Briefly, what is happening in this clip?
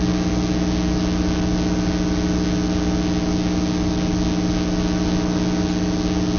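A steady electrical buzzing hum with hiss stands in for the programme sound. It never changes, and it is the sign of an audio fault on the tape recording.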